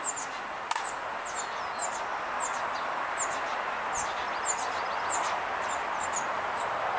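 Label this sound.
traffic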